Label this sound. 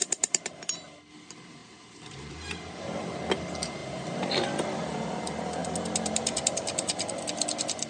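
machine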